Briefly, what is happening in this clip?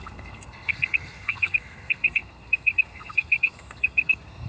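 Female quail giving its repeated 'krik' call.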